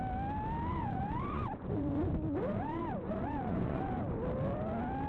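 FPV quadcopter's brushless motors and propellers whining, the pitch rising and falling with the throttle. It climbs to a peak, drops sharply about two seconds in, climbs again and wavers, then holds a steady high pitch near the end.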